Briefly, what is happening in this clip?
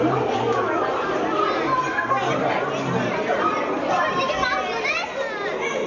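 Many children's voices chattering at once as a group walks along a hallway, with some echo of the hall.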